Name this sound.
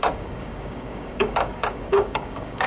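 fly-tying tools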